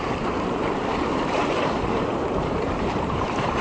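Wind buffeting the microphone: a steady, deep rush with no break.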